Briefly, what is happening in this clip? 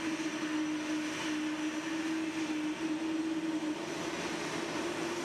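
Jet engines of a Lufthansa Cargo MD-11F trijet running at low taxi power.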